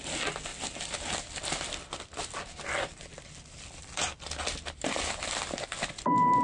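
Plastic courier mailer bag crinkling and tearing in irregular rustles as a utility knife slits it open. A steady tone comes in near the end.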